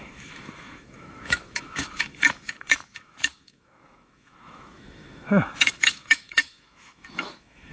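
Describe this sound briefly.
Steel traps, chain and cable stake being handled while traps are pulled: scattered metallic clinks and knocks.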